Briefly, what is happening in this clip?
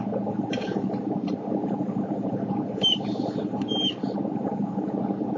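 Sulphur-crested cockatoo drinking from an aluminium drink can, its beak clicking and tapping against the metal many times.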